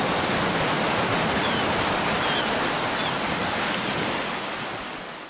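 Wind blowing on the microphone outdoors, a steady rushing hiss with a fluttering low rumble, fading out near the end. A few faint high chirps sound in the middle.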